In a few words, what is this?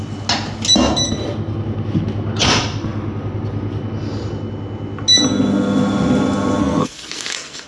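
machine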